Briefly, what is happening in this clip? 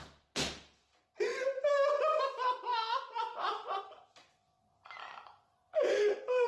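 A young man laughing hard.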